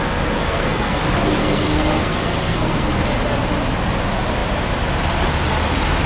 Catalpa Ave, Ridgewood, NY, USA - Catalpa Avenue
Catalpa Avenue, Ridgewood: Church bells and street sounds.